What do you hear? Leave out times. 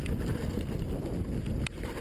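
Wind buffeting the microphone on a mountain bike descending fast, with the tyres rumbling over a leaf-covered dirt trail and occasional sharp clicks and rattles from the bike. The rumble swells and eases with the terrain.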